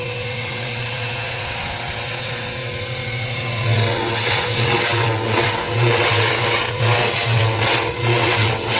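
Electric 450-size JR Forza RC helicopter in flight: a steady motor and rotor whine. From about halfway in, its sound pulses about twice a second.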